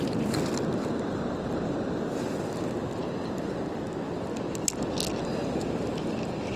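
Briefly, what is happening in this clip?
Steady rush of waves on a sandy beach, with wind noise.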